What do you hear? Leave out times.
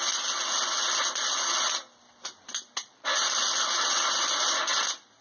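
Wire-feed (MIG) welder's arc crackling as it welds steel.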